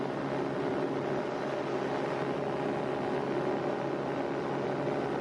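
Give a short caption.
Steady drone of a light aircraft's engine and propeller heard from inside the cabin: a hum of several steady tones over rushing noise.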